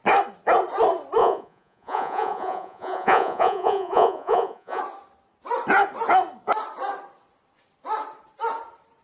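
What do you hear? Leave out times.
A dog barking in quick runs of several sharp barks, with short pauses between the runs.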